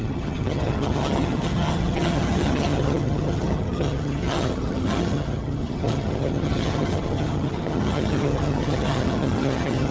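Freight train running: a steady low rumble of the wagons with irregular clanks and clacks of the wheels and couplings.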